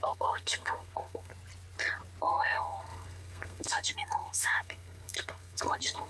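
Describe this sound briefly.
Close-miked ASMR mouth sounds: a whispered 'tuc tuc' repeated in quick clicky runs, mixed with soft brushing of a makeup brush over the camera lens.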